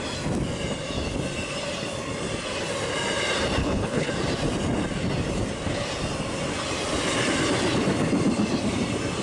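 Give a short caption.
Norfolk Southern intermodal freight cars rolling past close by: a steady rumble of wheels on rail, with repeated clacks over the rail joints and metallic flange squeal coming and going.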